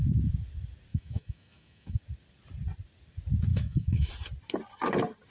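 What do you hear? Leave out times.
Wooden lumber boards knocking and clattering as they are handled and set down: an irregular series of knocks and dull thuds.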